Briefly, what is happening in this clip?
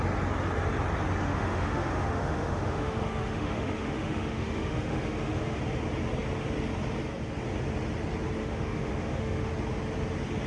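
Steady low rumble of a running truck engine at idle.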